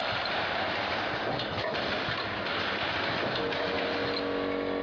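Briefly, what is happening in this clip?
Automatic screw counting and packing machine running, with a steady mechanical clatter and frequent small clicks. The vibratory bowl feeder hums low and switches on and off in short spells.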